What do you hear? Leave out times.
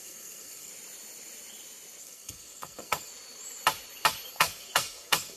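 Woodwork at a camp by a stream: scattered single sharp knocks and a brief scrape.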